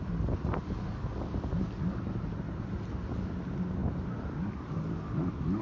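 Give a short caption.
Sea-Doo personal watercraft engines revving as the jet skis carve and spin close by, the pitch stepping up and down with the throttle.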